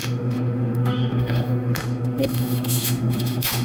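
Thin tattoo stencil paper rustling and crinkling between the fingers, a run of small sharp crackles with a louder one near the end.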